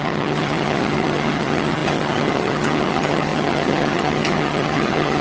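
Industrial robot arm's servo motors and gearing running as the arm moves its pencil tool between taught points, a steady whir and hum with no change in level.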